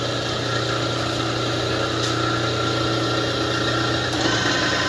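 Polamco TUG-40 geared-head engine lathe running steadily with its spindle set to 200 RPM: a steady hum from the 7.5 hp motor and headstock gearing, with a faint click about two seconds in and another about four seconds in.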